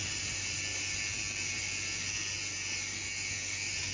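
Electric tattoo machine buzzing steadily as its needle inks skin.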